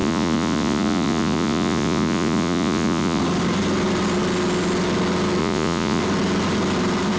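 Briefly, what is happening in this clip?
Light single-engine propeller airplane's engine and propeller running, with air noise, heard from inside the cabin.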